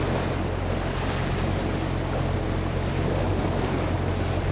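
A fishing boat's engine running steadily with a low hum, over the rush of water and wind on the microphone.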